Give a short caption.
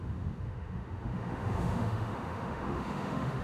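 Lamborghini Huracán's V10 engine revving in several short rising bursts.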